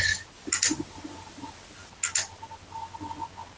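Computer mouse clicking faintly, two quick double clicks about half a second in and about two seconds in, with near silence between.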